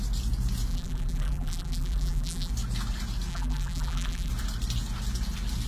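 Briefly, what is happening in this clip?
Rain falling, with many scattered drops ticking close to the microphone over a steady low rumble.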